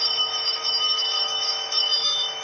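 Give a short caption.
A bell rung rapidly and continuously.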